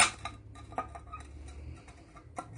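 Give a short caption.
Parrot's beak snips (tile nippers) prying small pieces off a ceramic tile to open out a hole: sharp cracks and clinks of the glazed tile breaking away, a few times.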